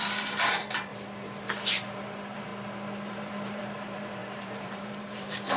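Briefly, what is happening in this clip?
A steady low hum of shop equipment.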